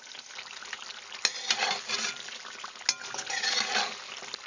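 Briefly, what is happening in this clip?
Mutton ribs frying and sizzling in a thick masala gravy in a kadai while a spatula stirs and scrapes them, with sharp clinks of the spatula against the pan now and then.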